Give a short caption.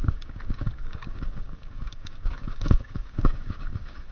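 Mountain bike ridden fast over a bumpy dirt trail: a constant irregular clatter of knocks and rattles from the bike as it hits bumps, over a steady low rumble.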